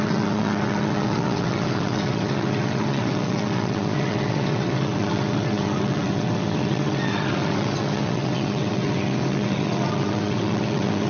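Reef aquarium pump humming steadily, a low electric buzz that holds unchanged.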